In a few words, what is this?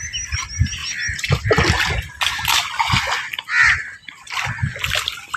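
crow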